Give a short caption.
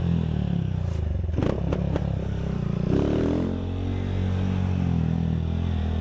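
Honda CG 160 Fan's single-cylinder four-stroke engine running loud through an aftermarket Doré exhaust while the bike is ridden, its note rising and falling with the throttle.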